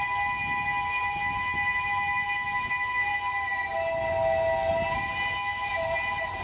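Steam locomotive whistle blowing one long blast that sounds several notes at once, over the low rumble of the train, and cutting off near the end.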